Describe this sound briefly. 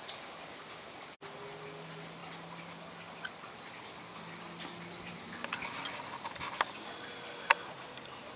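Crickets trilling in a steady high-pitched chorus, with a few sharp clicks standing out above it.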